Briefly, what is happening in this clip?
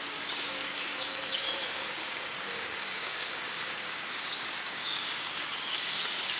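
Birds singing: scattered chirps and several rapid trills.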